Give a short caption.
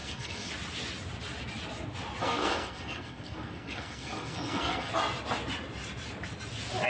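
Cookware being scrubbed by hand.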